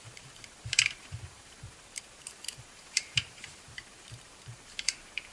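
Manual caulking gun being squeezed by hand, its trigger and plunger rod clicking irregularly with short low knocks, forcing cold, stiff window-weld urethane out of the cartridge. A louder cluster of clicks comes about half a second in and a heavier knock near the end.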